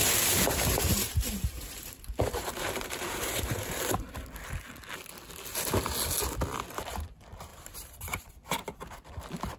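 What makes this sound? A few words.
packaging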